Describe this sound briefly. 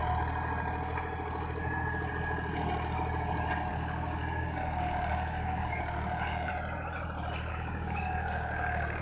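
Farm tractor's diesel engine running steadily under load as it pulls a tine cultivator through the soil.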